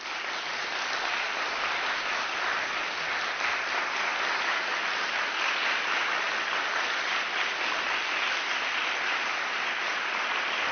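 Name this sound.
applause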